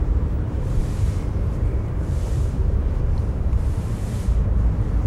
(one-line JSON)
{"title": "berlin, am treptower park: gartencenter - A100 - bauabschnitt 16 / federal motorway 100 - construction section 16: garden centre", "date": "2011-06-15 19:21:00", "description": "soundwalk through a garden centre\nthe federal motorway 100 connects now the districts berlin mitte, charlottenburg-wilmersdorf, tempelhof-schöneberg and neukölln. the new section 16 shall link interchange neukölln with treptow and later with friedrichshain (section 17). the widening began in 2013 (originally planned for 2011) and shall be finished in 2017.\nsonic exploration of areas affected by the planned federal motorway a100, berlin.\njune 15, 2011", "latitude": "52.49", "longitude": "13.46", "altitude": "38", "timezone": "Europe/Berlin"}